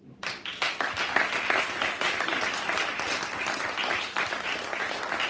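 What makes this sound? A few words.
audience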